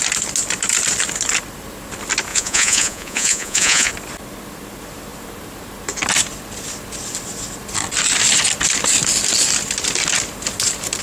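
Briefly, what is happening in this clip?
Wooden rolling pin rolling pie dough on parchment paper: a series of crinkling, rustling strokes as the paper shifts under each pass.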